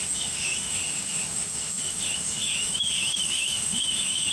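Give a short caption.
Bee-eaters calling from a perched flock.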